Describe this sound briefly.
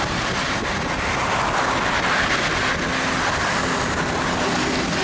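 Motorcycle engines running steadily at highway speed, under a constant rush of road and wind noise.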